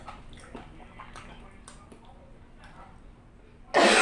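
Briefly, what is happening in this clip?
A man coughing from the heat of spicy soup.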